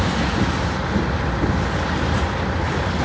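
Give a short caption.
Freight train of covered hopper cars rolling past on the rails, the steady wheel-and-rail noise easing as the train moves away.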